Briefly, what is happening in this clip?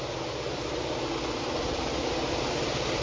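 A pair of NSW 42 class diesel-electric locomotives, 42103 and 42107, with EMD two-stroke V16 engines, approaching and passing at speed.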